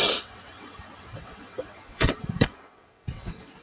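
Two sharp clicks about half a second apart, a little over two seconds in, from computer input while text is pasted into a document, after a short breathy hiss at the very start.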